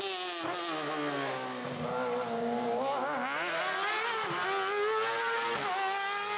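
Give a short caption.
Sports-prototype race car engine driven hard up a hill climb, its high-revving note climbing in pitch under acceleration and dropping as the car slows for the bends, several times over.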